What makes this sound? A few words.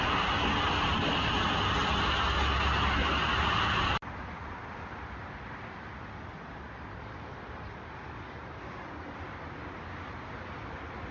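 jet airliner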